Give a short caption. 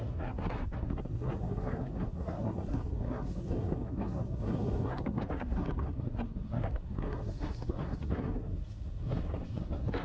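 Strong wind buffeting the camera's microphone in a steady, loud low rumble. Tall dry grass brushes and swishes as people walk through it.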